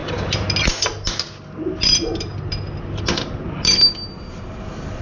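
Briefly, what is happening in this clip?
Scattered metallic clinks and knocks of hand tools and sockets on the truck's upper control arm bolts, a few of them ringing briefly.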